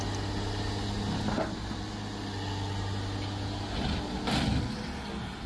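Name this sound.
truck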